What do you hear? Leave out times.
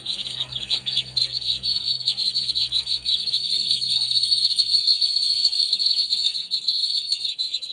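A brood of ruddy shelduck ducklings peeping continuously in a dense, high-pitched chorus.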